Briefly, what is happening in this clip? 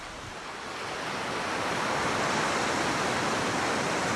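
Sea surf washing up on a sandy beach, a steady rushing hiss.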